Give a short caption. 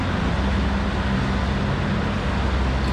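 Steady low mechanical rumble, swelling and easing in level.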